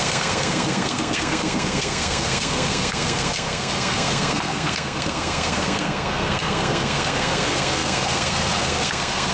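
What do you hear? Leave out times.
Engine of a tractor-mounted olive trunk shaker running steadily, with repeated sharp clacks of long poles beating olive branches to knock the fruit down.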